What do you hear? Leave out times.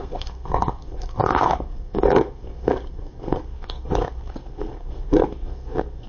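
Biting and chewing a black slate bar, an edible clay softened by soaking, close to a lapel microphone.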